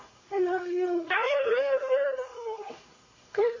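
Husky vocalizing in a long, wavering howl-like "talk" that jumps up in pitch about a second in and trails off near three seconds. A second call starts just before the end. This is the dog answering her owner's repeated "I love you" with her own howling "I love you".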